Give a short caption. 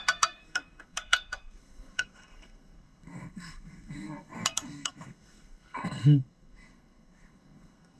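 Metal spoon scraping and clinking against a plate while scooping up mashed rice.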